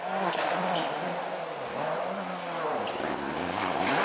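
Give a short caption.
Rally car engine at full throttle, its pitch rising and dropping again and again through gear changes.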